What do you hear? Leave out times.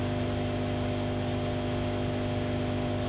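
Steady electrical hum made of several held tones over an even background hiss, unchanging throughout with no distinct events.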